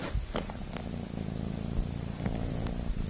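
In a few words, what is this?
cat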